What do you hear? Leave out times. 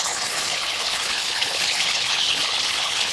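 Whole pressure-cooked duck sizzling in hot oil in a wok as it is fried.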